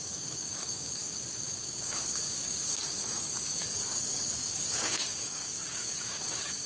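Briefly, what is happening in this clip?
Steady high-pitched chorus of forest insects, with a few short knocks and clicks scattered through it.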